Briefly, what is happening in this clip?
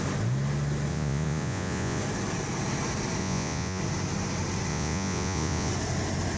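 Supercharged 3800 Series II V6 of a 2001 Pontiac Grand Prix GTP, with a 3-inch exhaust and no resonator, heard from inside the cabin while driving.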